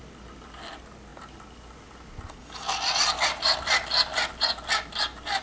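Rhythmic scraping squeak from a rotating display turntable as it turns, about four short strokes a second. It gets clearly louder about three seconds in.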